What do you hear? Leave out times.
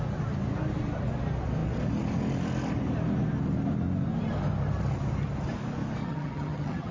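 Street traffic noise, a steady low rumble of vehicle engines nearby, with voices in the background.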